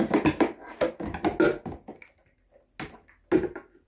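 Plastic knocks and clatter from the black plastic top unit of a Boxio Wash portable sink being lifted and handled against its box: a quick run of knocks at first, then a pause and a few more near the end.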